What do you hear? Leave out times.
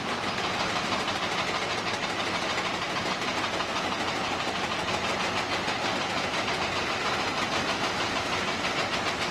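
Cat 330D L excavator's diesel engine running steadily while it works, a loud, even, fast-pulsing engine sound.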